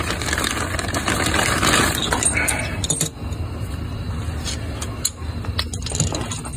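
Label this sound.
metal washers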